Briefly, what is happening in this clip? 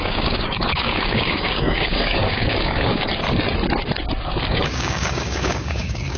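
Folding paper lanterns crinkling and crackling as a car tyre rolls over and crushes them.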